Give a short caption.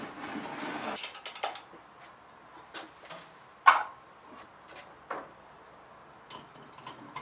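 Clicks and knocks of a metal pantograph frame and its welding-gun holder being handled and adjusted by hand, with two louder knocks.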